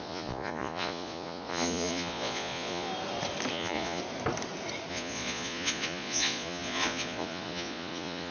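Scattered small plastic clicks and handling sounds from a toy remote-control car as its charging-port cover is opened and the charger plugged in.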